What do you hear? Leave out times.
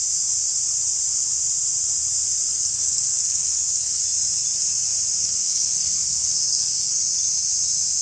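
Insect chorus: a loud, steady, high-pitched shrill drone without a break, over a steady low rumble.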